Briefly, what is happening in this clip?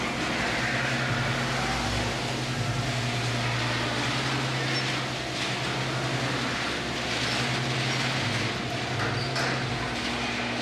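Motorised garage door running on its opener.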